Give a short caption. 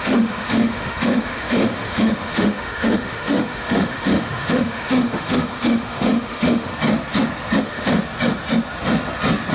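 Somerset & Dorset 7F 2-8-0 steam locomotive No. 53808 working a train away, its exhaust chuffing in an even beat that steadily quickens as it gathers speed, over a continuous hiss of steam.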